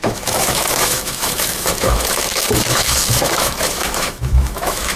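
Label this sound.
card wrapper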